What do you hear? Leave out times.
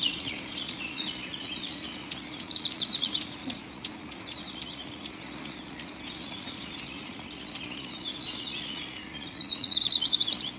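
Birds chirping in the background.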